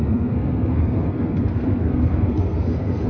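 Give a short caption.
MTR M-train electric metro train running through a tunnel, a steady loud rumble of wheels on rail and running gear as heard inside the car, with a faint steady hum.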